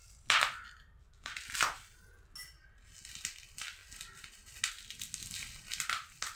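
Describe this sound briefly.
Plastic bubble wrap crinkling and crackling as it is pulled open by hand.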